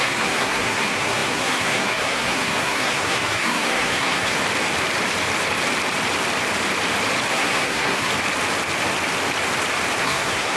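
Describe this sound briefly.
Heavy rain drumming on a corrugated metal-sheet roof: a dense, steady, loud patter with no let-up.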